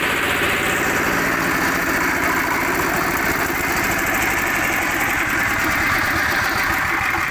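Jiang Fung 7HP single-cylinder diesel engine running steadily with an even rapid beat, belt-driving a Shark 1HP piston air compressor, with the pump's clatter and hiss mixed in.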